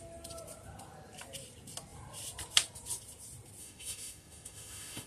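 A sheet of paper being folded and creased flat by hand: faint crinkling and rustling, with one sharp crackle a little under two and a half seconds in.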